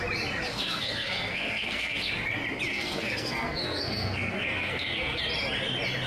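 Greater green leafbirds (cucak hijau) singing without a pause: a fast, overlapping stream of high chirps, trills and short whistles.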